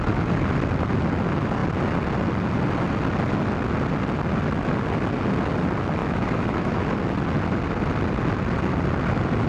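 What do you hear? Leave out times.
Steady rush of wind and engine noise from a Moto Guzzi V100 Mandello, its 1042 cc liquid-cooled 90° V-twin, ridden at high speed. The sound holds even throughout, with no change in pitch.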